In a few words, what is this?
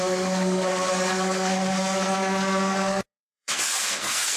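power tool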